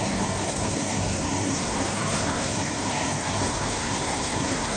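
Water pouring and splashing steadily into supermarket live-fish tanks, with a low steady hum underneath.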